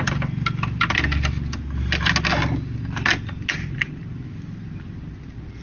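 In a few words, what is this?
plastic toys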